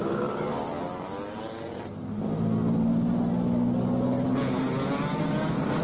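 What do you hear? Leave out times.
Road traffic passing close by: motor scooters and cars driving past with their engines running.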